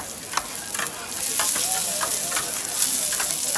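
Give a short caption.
Metal spatula scraping and clicking against a hot iron griddle while chopped chilies fry in oil.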